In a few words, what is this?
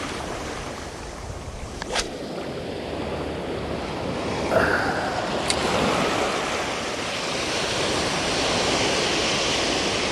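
ocean waves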